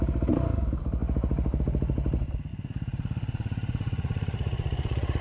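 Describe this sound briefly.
Honda dirt bike engine running under way, its pitch rising and falling with the throttle, over wind and rattle.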